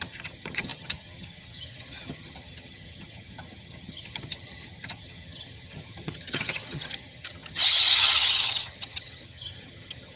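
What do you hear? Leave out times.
Cordless electric ratchet running in bursts, driving 7 mm screws into the lower dash panel: about seven runs.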